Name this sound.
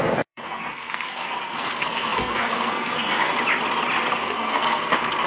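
traffic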